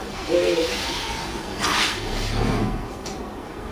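Objects being moved about on a cupboard shelf: a short rush of scraping noise about halfway through and a small click a little later. A brief murmur of voice comes about half a second in.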